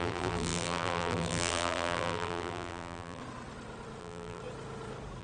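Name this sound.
car engine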